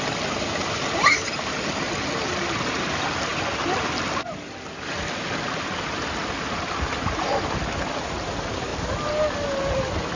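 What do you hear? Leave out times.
Small waterfall pouring into a shallow pool, a steady rush of water, with a child's voice calling out briefly a few times.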